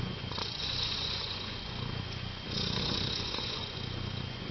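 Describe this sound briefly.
Domestic cat purring steadily.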